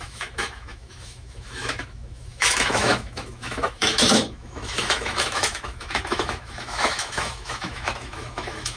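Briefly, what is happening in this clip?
Handling of doll packaging.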